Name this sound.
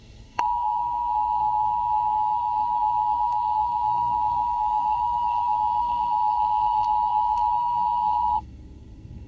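EAS alert tones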